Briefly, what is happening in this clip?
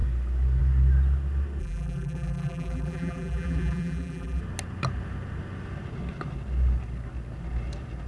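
Diesel engine of a Toyota Land Cruiser HZJ78 troopy running as it drives along a dirt track, a low steady drone. Several sharp clicks come over it.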